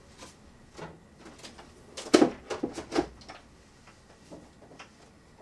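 Knocks and clatter of objects being handled and moved while someone searches for something, with a cluster of sharp knocks a little over two seconds in.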